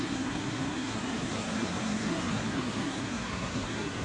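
Rubber-tyred Paris Métro train pulling into the platform and slowing: a steady rush of running noise with a low hum that slowly falls in pitch as it brakes.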